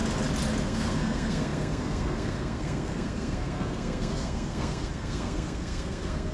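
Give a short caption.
BR Class 09 diesel-electric shunter D4106 running past at close range with a brake van in tow, its diesel engine giving a steady low rumble.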